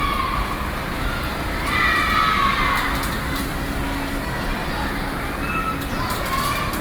Xindian, New Taipei City - School broadcasting
In the Park, Distant sound of school, Zoom H4n+ Soundman OKM II